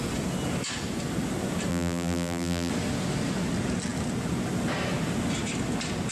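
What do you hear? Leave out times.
Loud, steady drone of shop machinery, with a few light metallic clicks from a bolt being fitted to a fan's flange-type tail bearing.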